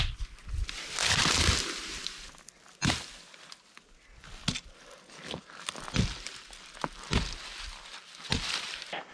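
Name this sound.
wind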